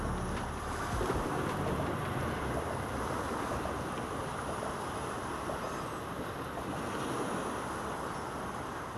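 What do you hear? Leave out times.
Steady rush of surf and wind, with wind on the microphone, and a few faint high chirps now and then.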